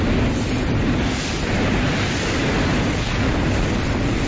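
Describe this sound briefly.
A train running steadily, with a regular clicking of wheels over rail joints over a continuous rumble.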